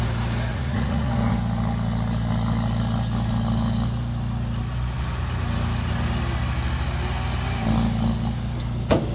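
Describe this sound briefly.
Heavy diesel earth-moving machinery running hard.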